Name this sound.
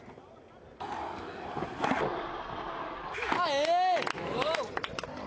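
skateboard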